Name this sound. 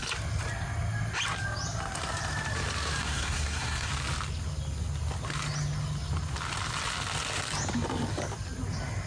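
coconuts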